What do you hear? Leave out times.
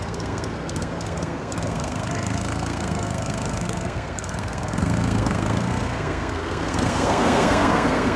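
Kawasaki W1S motorcycle's 650 cc class vertical-twin engine running at low speed in slow street traffic, a steady low engine note.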